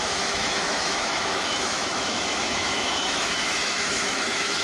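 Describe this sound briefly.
Military jet aircraft's engine noise, loud and steady, with a faint high whine over it.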